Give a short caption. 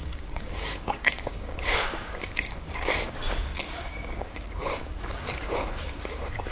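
Close-up eating sounds of instant dry noodles taken with chopsticks.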